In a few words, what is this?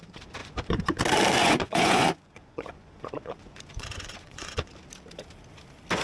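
gas torch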